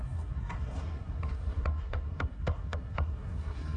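Cleaver chopping barbecued pork and pork belly on a wooden chopping block: a run of sharp chops, about three to four a second in the middle, stopping a little after three seconds in. A steady low rumble runs underneath.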